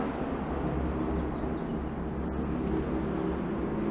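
Steady mechanical rumble with a low hum underneath, with faint scraping of a plastic spatula spreading brown sugar and melted butter in a cast iron Dutch oven.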